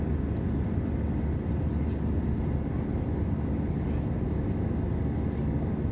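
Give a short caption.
Jet airliner cabin noise in flight: the engines and rushing air make a steady, even drone, heaviest in the low end.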